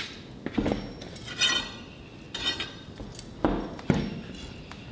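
Truck wheel with an aluminum rim being worked onto the steer-axle hub: about half a dozen metallic clinks and knocks as the rim bumps the hub and studs, two of them ringing briefly.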